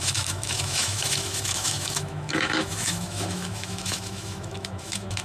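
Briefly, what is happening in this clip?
Bubble wrap crinkling and rustling as small gel nail polish bottles are unwrapped from it, with sharp clicks of the bottles being set down on the table.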